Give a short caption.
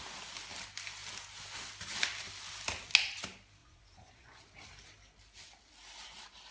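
Plastic bubble wrap crinkling and rustling as a boxer dog noses and paws through a pile of it.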